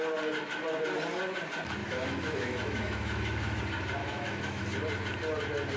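A low, steady hum, like a running motor or engine, starts about two seconds in and sounds under murmuring voices.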